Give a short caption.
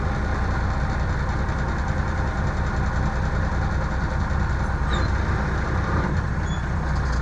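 Single-axle dump truck's engine running steadily at low speed, heard from inside the cab as the truck rolls slowly forward.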